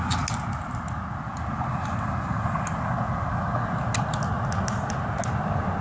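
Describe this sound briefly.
Phone handling noise: the microphone rubbing and rustling against clothing.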